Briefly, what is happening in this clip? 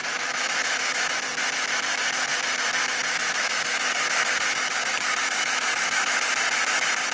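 Steady hiss of radio static from a P-SB7 spirit box sweeping through radio stations.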